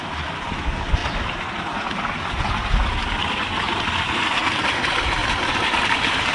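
Steady wind noise outdoors, with irregular low rumbles of wind buffeting the microphone, growing a little louder about two and a half seconds in.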